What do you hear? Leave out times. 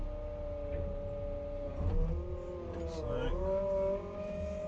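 Merlo 42.7 telehandler heard from inside the cab, its engine and hydrostatic drive running with a steady whine over a low rumble, the pitch dipping and rising again several times as the machine slows and picks up speed.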